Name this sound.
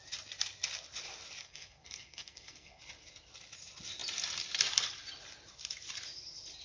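rustling vegetation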